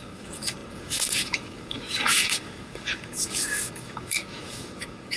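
Short sharp wooden clicks and soft rustles from a woven popsicle stick bomb being handled and dropped onto carpet. It lands intact without bursting apart. The loudest sound is a sharp double click about a second in.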